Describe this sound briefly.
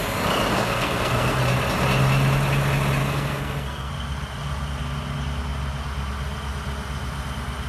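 Diesel locomotive engine revving up.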